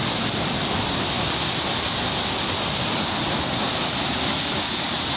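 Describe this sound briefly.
Whitewater rapid pouring over a rocky chute: a loud, steady rush of churning water.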